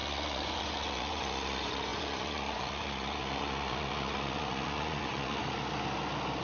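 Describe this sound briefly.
Tractor diesel engine running hard, pulling a loaded sugarcane trolley out of mud and blowing black smoke.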